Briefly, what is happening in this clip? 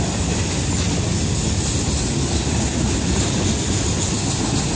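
Freight train cars rolling steadily past a grade crossing at close range: a continuous rumble and clatter of steel wheels on the rails.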